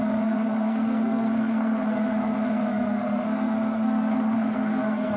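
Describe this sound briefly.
A motor running steadily at a constant, fairly high pitch.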